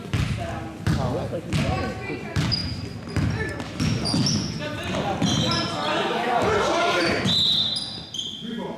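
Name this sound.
basketball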